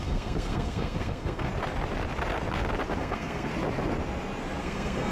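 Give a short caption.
MV-22 Osprey tiltrotor aircraft running, its twin turboshaft engines and proprotors giving a loud, steady noise that changes character across several cuts, including a stretch heard from inside the cabin.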